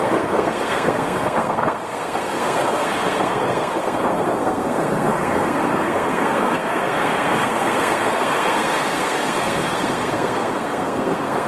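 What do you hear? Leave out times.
Rough ocean surf roaring as waves break and wash up the beach, heard up close from the water's edge during a strong cold front, with wind buffeting the microphone. The roar rises and eases gently.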